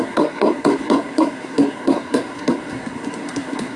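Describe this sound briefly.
Tapping on a cardboard box.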